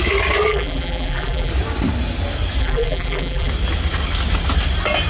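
Crickets chirping in a steady, high, rapidly pulsing trill, with a few brief knocks near the start and again near the end.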